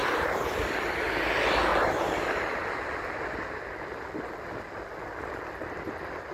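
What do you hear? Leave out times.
Distant jet airliner climbing away after takeoff.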